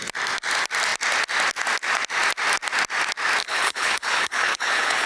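Audience applauding, with one person's hands clapping close to the microphone in sharp, regular claps about four a second that stop near the end while the crowd's applause carries on.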